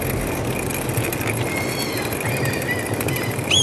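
Steady rushing of a road bike rolling along a lane, tyres on tarmac, with faint high chirps midway and a short, louder whistling call near the end.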